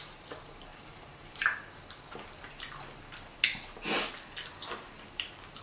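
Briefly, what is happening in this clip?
Close-miked wet eating sounds from a person eating boiled chicken wing by hand: scattered lip smacks, sucking and sticky clicks as she chews and sucks her fingers.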